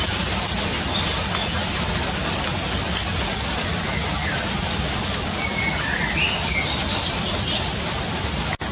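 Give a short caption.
Outdoor ambience: a steady hiss and low rumble.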